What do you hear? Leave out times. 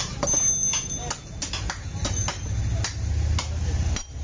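Heavy butcher's knife chopping beef on a wooden stump block: irregular sharp knocks, sometimes several in quick succession, over a low steady rumble.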